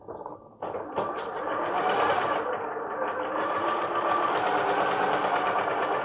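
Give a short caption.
Computerized sewing machine stitching through lace.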